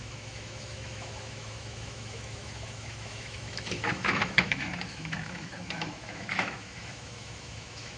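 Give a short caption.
Steady water running from a garden hose, with sharp knocks and clatter of plastic buckets and wet stones being handled.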